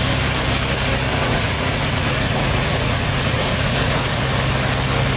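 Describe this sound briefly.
Falch Scater 5 rotary surface cleaner blasting paving stones with 500-bar water jets: a loud steady hiss over the steady hum of the high-pressure pump's engine.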